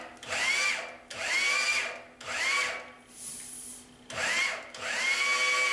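Electric motor driving a bench sheet-metal machine, switched on in about four short spurts, each with a whine rising as it spins up, then left running steadily near the end while sheet metal is fed through.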